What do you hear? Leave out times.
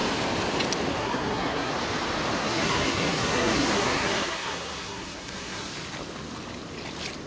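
Ocean surf breaking and washing up a sandy beach.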